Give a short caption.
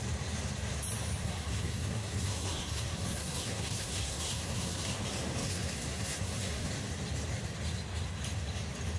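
Covered hopper cars of a long freight train rolling past, the wheels on the rails giving a steady low rumble with scattered clicks.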